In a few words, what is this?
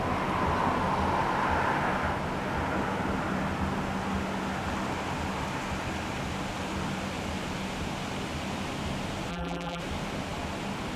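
traffic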